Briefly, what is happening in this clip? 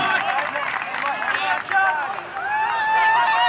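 Many overlapping voices of players and fans at a baseball game: indistinct chatter and shouts.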